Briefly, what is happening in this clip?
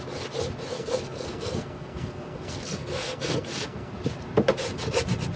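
Hand sanding block rubbed in quick back-and-forth strokes over a painted chipboard box, scratching back a coat of antiquing cream, with a few short pauses.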